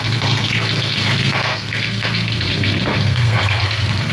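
Chopped shallots, garlic and green chilli sizzling in hot oil in a wok as they are pushed in off a cutting board, with a metal spatula scraping and clicking against the board.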